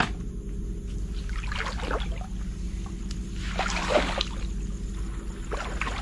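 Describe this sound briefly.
Shallow seawater sloshing and splashing as someone wades and works a scoop net, with scattered short splashes and knocks.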